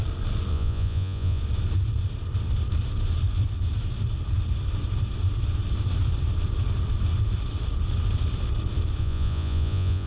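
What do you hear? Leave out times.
Adventure motorcycle riding steadily at road speed: a constant rush of wind buffeting the microphone over the bike's engine and tyre noise.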